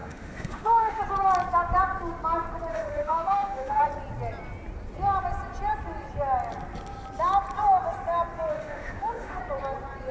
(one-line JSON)
{"title": "Roter Platz - Moskau, Roter Platz", "latitude": "55.75", "longitude": "37.62", "altitude": "152", "timezone": "GMT+1"}